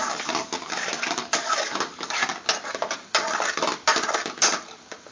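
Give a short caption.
A metal ladle scraping and clinking against a metal pan as chicken tikka pieces are stirred into a thick masala sauce.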